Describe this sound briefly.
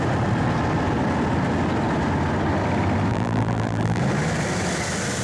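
Kurganets-25 tracked armoured personnel carrier driving past, its heavy engine and tracks making a loud, steady rumbling noise.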